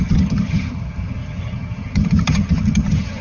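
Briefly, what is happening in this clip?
Typing on a computer keyboard.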